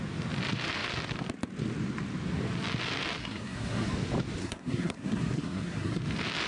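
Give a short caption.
Starmine fireworks barrage: aerial shells launching and bursting in rapid succession.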